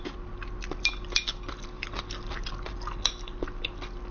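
A metal spoon stirring wet pickled vegetables in a glass bowl, clinking against the glass: a run of small, irregular clicks.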